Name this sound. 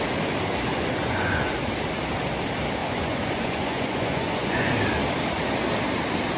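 creek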